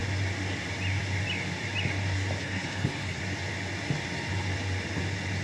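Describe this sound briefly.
A wooden paddle beating and stirring thick harees (wheat porridge) in a large aluminium pot, with occasional soft knocks, over a steady low hum.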